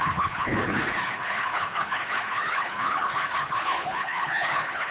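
Laughter, dense and unbroken, with a short low sound about a second in.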